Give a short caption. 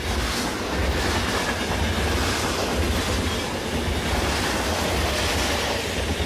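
A train running on rails.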